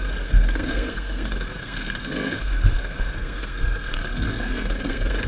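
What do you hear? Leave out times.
Dirt bike engine being ridden along a trail, its revs rising and falling repeatedly as the throttle opens and closes. Several sharp knocks and clatter come through over the bumps.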